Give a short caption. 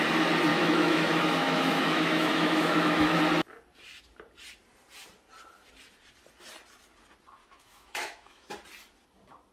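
Cordless wet-mop floor cleaner running steadily.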